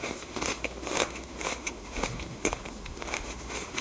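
Close-miked crunching and chewing of a Doritos tortilla chip: a quick, irregular series of sharp crunches.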